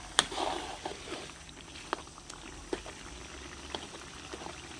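Metal spatula clinking and scraping against a wok while stirring and breaking up lumps of shrimp paste in simmering coconut milk. There is one sharp clink about half a second in, then a few lighter, irregular taps.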